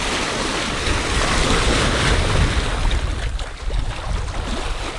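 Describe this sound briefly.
Sea water rushing and splashing along a sailing yacht's hull as it sails, swelling and easing in surges, with wind buffeting the microphone.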